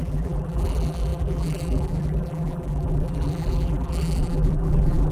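Wind rumbling on the microphone, with a few sharp breaths out through the nose close to the microphone.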